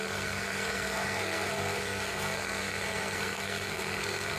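Reaim electric jigsaw running steadily as its blade cuts through plywood, an even motor hum.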